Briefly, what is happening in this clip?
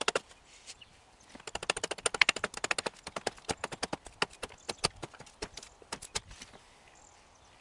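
Carving hatchet, a Hultafors Bruks, chopping into a green trembling aspen spoon blank held upright on a log chopping block.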